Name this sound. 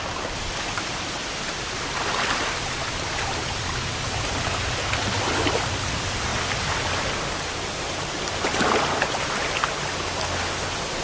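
water waves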